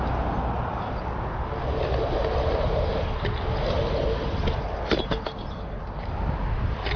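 Stunt scooter's wheels rolling along a damp tarmac path: a steady rolling noise with a low rumble, a faint hum that comes and goes, and a few small clicks from bumps.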